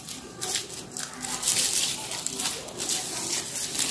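Plastic raffia strands rustling and crinkling in irregular bursts as they are handled and twisted by hand into a spinning-top cord.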